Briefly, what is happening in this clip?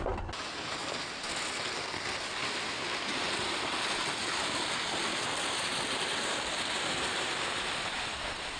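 Rustling and clacking of bags being strapped onto a sled, with wind rumbling on the microphone.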